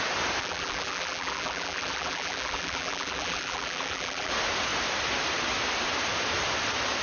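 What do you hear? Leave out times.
Small waterfall spilling down a rock face: a steady, even rush of falling water.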